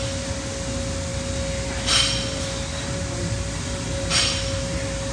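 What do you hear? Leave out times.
A steady high-pitched hum runs throughout.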